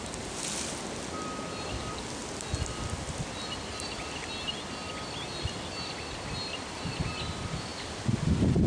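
Outdoor rural ambience: a steady hiss with small birds chirping and twittering for several seconds, then wind buffeting the microphone loudly near the end.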